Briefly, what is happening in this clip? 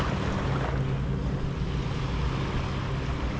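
Sea waves washing onto a sandy beach.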